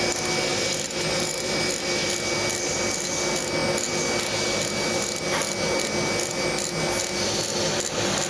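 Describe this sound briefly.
Steady rasping and scraping of a threaded steel insert being turned by hand with a tap driver into the oil pressure switch hole of a magnesium air-cooled VW engine case, over a constant shop hum.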